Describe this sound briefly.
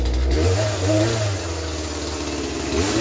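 Poulan Pro PP4218A two-stroke chainsaw running on its newly installed carburetor.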